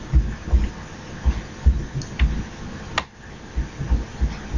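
A run of dull low thumps, irregular at about two a second, with a few sharp computer-mouse clicks in between, the clearest about two and a half seconds in.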